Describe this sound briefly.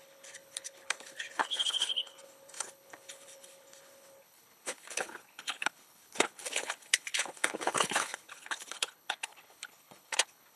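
DeWalt 18-volt cordless drill drilling into a plastic battery-pack shell.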